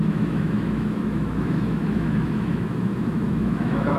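Steady low hum and rumble of room background noise, with no speech.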